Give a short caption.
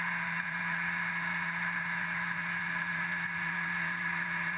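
Electric motor and pusher propeller of a Skywalker 1680 FPV plane running at a steady cruise throttle, a constant droning whine with wind rush, heard from a camera mounted on the airframe.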